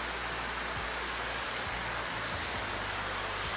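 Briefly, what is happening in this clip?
Shallow river rapids rushing steadily over rocks, with a steady high-pitched drone over the water noise.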